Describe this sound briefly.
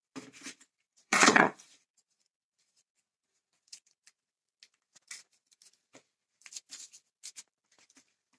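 Hands working pastry dough into a fluted tart tin on parchment paper: soft rustles and light taps.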